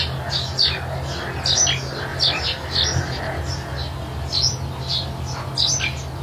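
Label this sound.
chick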